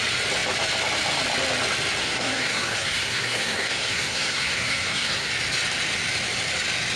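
TrackMaster battery-powered toy train motor whirring steadily as the engine runs along plastic track, with the gears and wheels rattling.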